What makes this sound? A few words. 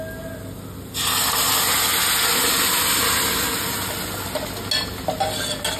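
sizzling pan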